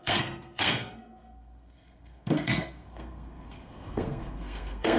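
Hammer blows on a steel sheet over an anvil, folding its edge over: two sharp strikes in the first second, each ringing briefly. After a pause come a few lighter metallic knocks, and one loud sharp clank near the end.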